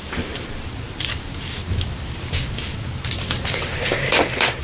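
Tarot cards handled and shuffled by hand: faint scattered clicks and rustles that come more often and louder in the second half.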